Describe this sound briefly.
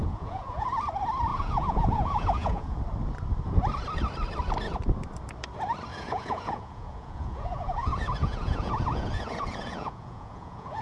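Stock electric motor and gear drive of a 1/10-scale Axial Deadbolt RC crawler whining in short throttle bursts, the pitch rising and falling as it crawls over rocks, over a low rumble on the microphone.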